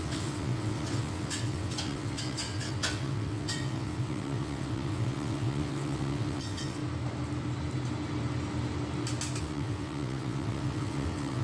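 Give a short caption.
Metal spatulas clicking and scraping on a steel flat-top griddle as sliced onion and pepper sizzle, over a steady low hum.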